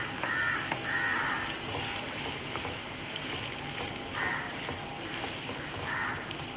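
Chopped onions sizzling steadily in hot oil in a nonstick kadai, just added and being stirred with a wooden spatula.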